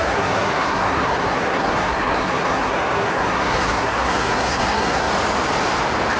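Steady, even roar of distant road traffic, with a faint click near the end.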